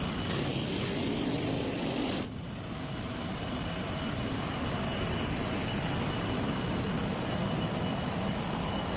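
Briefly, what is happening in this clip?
Steady noise of jet aircraft running on an airport ramp.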